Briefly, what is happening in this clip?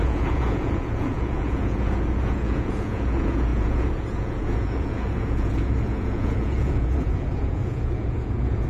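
MTR Kwun Tong Line M-Train electric multiple unit heard from inside the carriage: a steady low running rumble in the tunnel.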